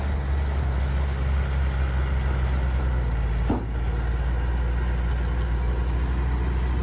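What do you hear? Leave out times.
Heavy diesel engines of bulldozers running under load.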